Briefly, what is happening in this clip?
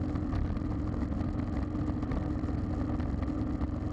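Motorcycle cruising steadily at highway speed: a constant engine drone mixed with wind and road noise on the mounted camera.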